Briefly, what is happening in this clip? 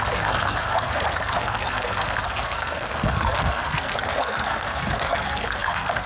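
Aquarium water bubbling and trickling steadily from a stream of rising air bubbles, with a fine crackle of tiny pops throughout.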